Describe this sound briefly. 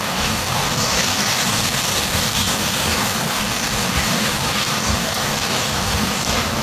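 Spice paste sizzling in hot oil in a non-stick wok: a steady frying hiss, with a few faint taps of a silicone spatula as it is stirred.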